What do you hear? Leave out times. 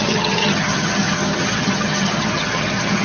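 Chicken, bagoong and vegetables sautéing in a frying pan.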